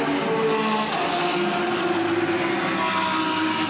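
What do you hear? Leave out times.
Loud GT race car engines running hard on the circuit, several overlapping, their pitch stepping up and down as they pass and change gear.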